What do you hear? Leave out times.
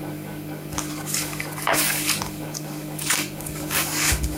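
A small hardback book being handled.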